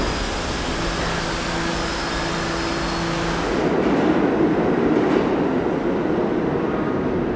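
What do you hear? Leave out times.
New York City subway B train pulling into an underground station and running past the platform: a steady rumble of wheels on rail with clickety-clack.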